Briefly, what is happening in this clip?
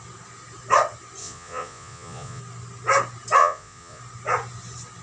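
A dog barking.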